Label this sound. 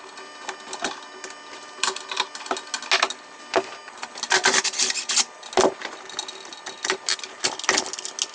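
hand tool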